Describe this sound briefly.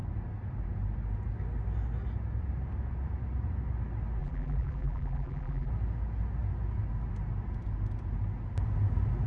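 Steady low rumble of a car's engine and tyres heard inside the cabin while driving.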